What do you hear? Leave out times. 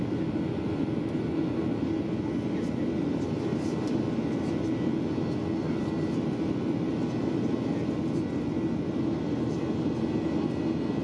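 A Boeing 737-800's CFM56-7B turbofan engines running at climb power shortly after takeoff, heard inside the cabin. It is a steady, unbroken engine noise with a strong low hum.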